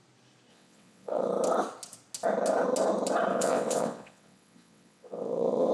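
Small dog growling at a squirrel it is watching: three rough growls, the middle one the longest, the last still going at the end.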